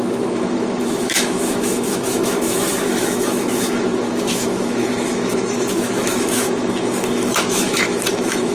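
Fingertip rubbing a paper sticker flat onto a planner page, a soft scratchy rubbing, over a steady low hum. Two sharp clicks stand out, about one and a half seconds in and near the end.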